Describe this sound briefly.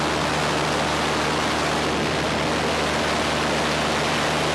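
Small propeller plane's engine droning steadily, with heavy wind rushing in through the open jump door.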